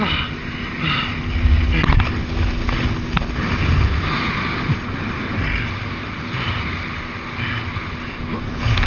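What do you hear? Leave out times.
Wind and water rushing past a tow-handle action camera as a water skier is pulled behind a boat.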